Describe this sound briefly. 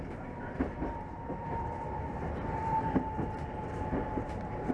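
Toden Arakawa Line streetcar running along its track, heard from inside the car: a steady rumble with irregular clicks and knocks from the wheels and track.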